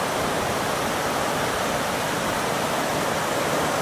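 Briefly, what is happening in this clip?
Steady rushing noise of ocean surf and wind on a beach, unbroken and even in level.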